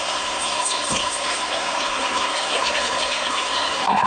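Tomato masala with water simmering and sizzling in a kadai, a steady hiss. Near the end comes a brief, louder clatter from the pan.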